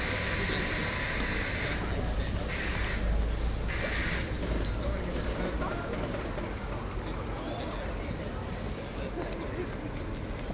Bonn Square, Oxford, UK - square ambience
having a rest at Bonn Square, Oxford. quite some people had the same idea too. deep hum of a bus waiting nearby.
(Sony PCM D50, OKM2)
14 March 2014, 14:30